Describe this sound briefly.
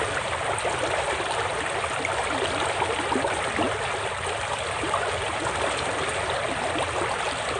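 Shallow stream water running steadily past a muddy bank, an even rushing without breaks.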